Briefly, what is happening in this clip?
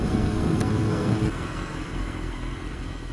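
A Honda CBR954RR's inline-four engine running steadily under way.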